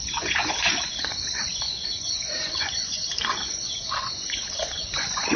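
Insects trilling steadily in several high, even tones, with faint scattered clicks and a few louder short rustles or knocks near the end.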